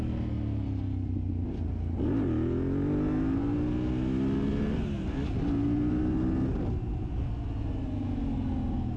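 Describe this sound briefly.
Yamaha MT-07 parallel-twin engine swapped into a Yamaha Raptor quad, ridden on a paved road. It revs up and eases off several times, its pitch rising and falling.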